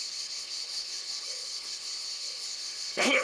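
Insects shrilling steadily in a high, evenly pulsing drone. Near the end a man's voice and a cough break in briefly.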